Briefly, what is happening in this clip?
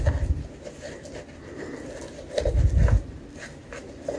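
Flat shoelaces rustling and scraping as they are pulled and tied on a sneaker.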